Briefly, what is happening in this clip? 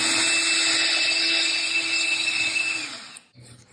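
Cordless drill with a twist bit boring into a wooden board.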